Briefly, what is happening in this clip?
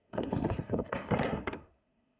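Handling noise of a camera at close range: bumps and rubbing right at its microphone.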